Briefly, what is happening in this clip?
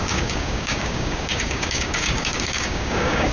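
Computer keyboard keys being typed, faint, in short runs of keystrokes with brief pauses between them.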